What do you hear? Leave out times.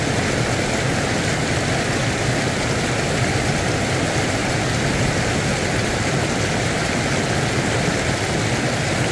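Steady rush of river water pouring over a low weir, an even noise that does not change.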